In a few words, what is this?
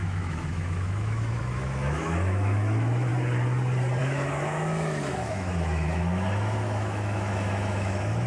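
car engine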